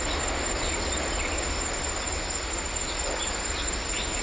蘇澳鎮存仁里, Yilan County - In the woods
In the Waterfowl Sanctuary, Hot weather, Birdsong sound, Small village, Cicadas sound, Sound of the waves
Suao Township, Yilan County, Taiwan, 28 July 2014